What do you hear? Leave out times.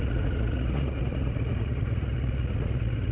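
Motorcycle engine running steadily at low speed while the bike rolls over brick paving, with a continuous rattle and rumble from the tyres and bike on the bricks.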